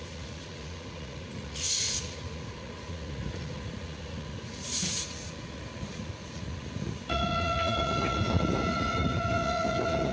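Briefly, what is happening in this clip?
Passenger train running along the track, heard from an open coach doorway.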